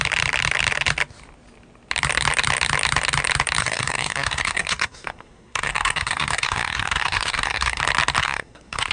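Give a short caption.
Fast typing on a modified LK67 mechanical keyboard with Akko CS Vintage White switches and SA-profile PBT keycaps, a dense clatter of keystrokes.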